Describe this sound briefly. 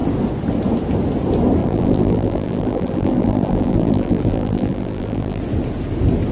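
Heavy rain falling steadily in a thunderstorm.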